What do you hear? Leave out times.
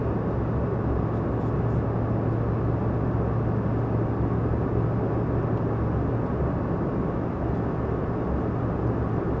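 Steady cabin noise inside a Canadair CRJ200 regional jet in flight: the even drone of its rear-mounted GE CF34 turbofan engines and the rush of air over the fuselage, with a constant low hum underneath.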